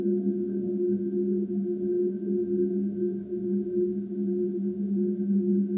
Klondike Park Pipe, Augusta, Missouri, USA - Klondike Park Pipe
Recording of the drone from the Labadie Energy Center power plant captured by contact mics attached to the coupling on the end of a 3 foot in diameter steel pipe abandoned in the woods in Klondike Park.
11 December, ~11:00